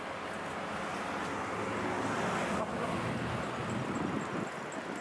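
A car driving past on the street, its engine and tyre noise swelling to a peak about halfway through and then fading.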